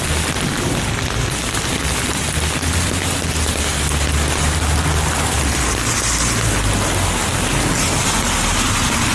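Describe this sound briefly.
Steady rain falling on a wet asphalt road strewn with fallen leaves: a dense patter of drops over a low rumble.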